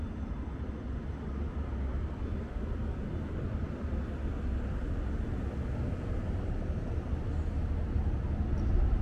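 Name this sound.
traffic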